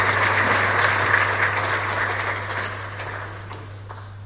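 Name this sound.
crowd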